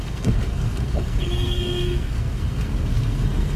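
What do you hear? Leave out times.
Steady low rumble of a car driving on a rain-wet road.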